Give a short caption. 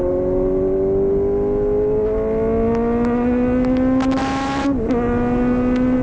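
Motorcycle engine under way at highway speed.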